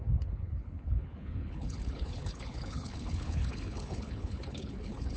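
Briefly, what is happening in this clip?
Water poured down a long PVC pipe, running through it and splashing out into a plastic basket below.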